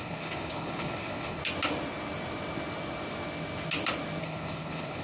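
Mode button on a multicolour LED garland's controller pressed twice, about two seconds apart, each press a quick double click, over faint room tone.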